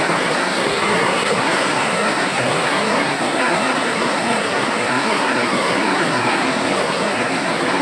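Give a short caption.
River rapids: fast water rushing over and around boulders, a steady, unbroken roar of white water.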